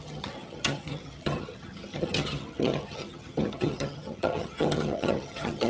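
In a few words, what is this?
stirring paddle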